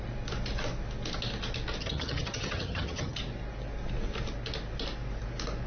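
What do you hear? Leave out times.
Typing on a computer keyboard: irregular runs of quick keystrokes broken by short pauses, over a steady low hum.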